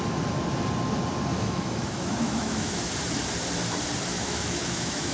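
Steady rushing of water from an artificial stream and waterfall, growing brighter and hissier about two seconds in, over a low rumble with a faint steady hum early on.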